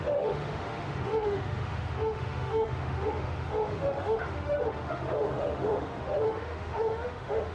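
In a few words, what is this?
dog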